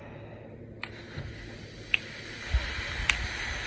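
A person inhaling briefly, then exhaling steadily through pursed lips for about four beats in a one-in, four-out breathing drill; the exhale grows slightly louder as it goes. Sharp soft ticks sound evenly about once a second throughout.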